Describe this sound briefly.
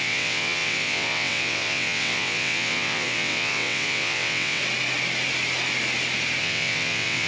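A machine running steadily: a loud, even hiss with a low hum beneath it.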